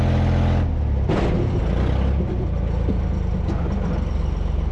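Diesel engine of an old Case backhoe working hard under load as its loader pushes rocks, heard from the open cab; the engine note drops about a second in, with a brief clatter.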